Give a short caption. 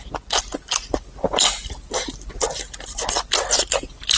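A person eating rice noodles with chopsticks: slurping the noodles in and chewing them, a dense, uneven run of wet smacks and crunchy clicks.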